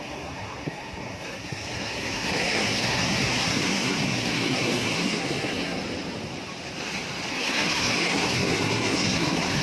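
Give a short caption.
Surf breaking on a stony beach, the wash swelling and falling back in a few long surges.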